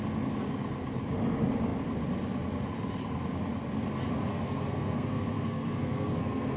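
NABI 40-SFW transit bus heard from on board: its Cummins ISL9 inline-six diesel and ZF Ecolife automatic transmission running steadily, a dense low drone with faint steady tones over it.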